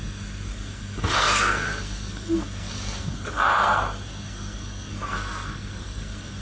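A person crying, with three heavy breaths drawn through an oxygen face mask about one, three and a half and five seconds in, the first two loudest.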